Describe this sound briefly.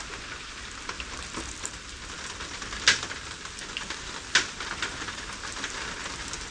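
Steady rain falling, with many single drops ticking through the hiss.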